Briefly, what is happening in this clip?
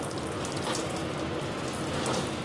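Dry rub shaken from a shaker bottle, the granules pattering onto a raw ribeye and the cutting board, with a couple of sharp clicks, over a steady background hiss.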